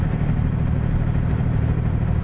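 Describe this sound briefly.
In-cab engine and road noise of a 2009 Kenworth T800 semi truck driving on the highway.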